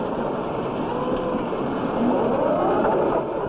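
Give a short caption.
Forklift running among the factory machinery: a motor whine that slowly rises and falls over a steady mechanical din.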